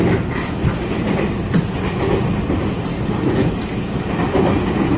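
Passenger train running along the track, heard from inside the carriage: a steady low rumble with a few sharp clicks from the wheels and rails.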